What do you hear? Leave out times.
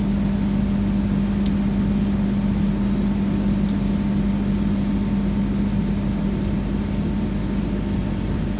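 Steady machine hum from a hydroelectric powerhouse's turbine-generator, a strong low tone with a fainter higher one, over an even hiss of rain.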